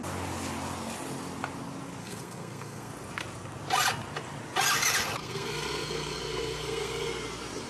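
Motor scooter engine running, with two short loud noises about three and a half and four and a half seconds in; after them the engine holds a higher, steady note until the sound cuts off suddenly.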